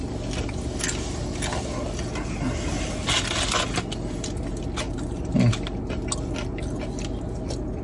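Close-up crunching and chewing of a bite of battered fried pollock, with small crackles and clicks of the crisp batter, over a steady low hum in the car cabin. A short low voice sound, like a 'mm', comes about five and a half seconds in.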